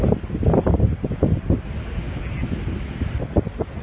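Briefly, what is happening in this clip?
Wind buffeting a phone's microphone in uneven gusts.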